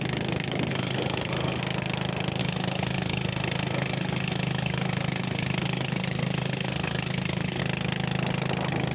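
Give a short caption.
Small boat's engine running steadily at cruising speed, a constant drone with no change in pace, over the rush of water along the hull.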